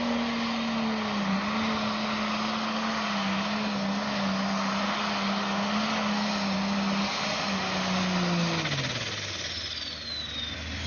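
John Deere pulling tractor's engine running flat out under the load of the sled, its pitch held steady. About seven and a half seconds in, the engine winds down as it comes off the throttle at the end of the pull, and a high whine sweeps down and fades.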